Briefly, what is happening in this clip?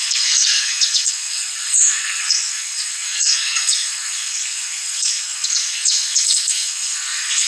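Wild birds calling in a yard: many short chirps.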